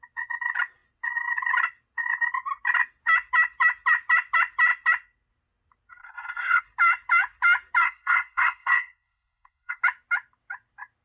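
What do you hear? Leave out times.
Quaker Boy Magic Touch slate turkey call, its acrylic striker freshly scuffed with Scotch-Brite, played on the slate.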